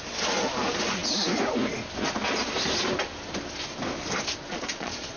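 Handling noise of a wrapped sewing machine on a styrofoam base being set into a plastic tote: irregular rustling and scraping of the packing material with a few knocks and short squeaks, loudest about a second in.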